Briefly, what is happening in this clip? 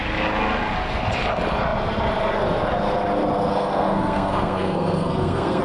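A motor vehicle's engine running with a steady drone, mixed with road and wind noise.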